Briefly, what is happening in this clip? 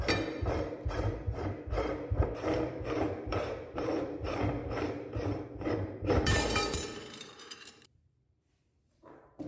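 Hand-cranked metal meat grinder being taken apart.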